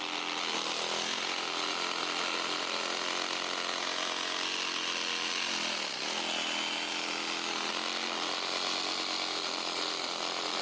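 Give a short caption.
Cordless reciprocating saw cutting through the base of a small oak trunk at ground level.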